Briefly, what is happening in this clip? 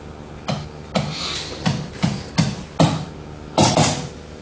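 Pen tapping and scratching on a writing surface during handwriting: a string of irregular light taps.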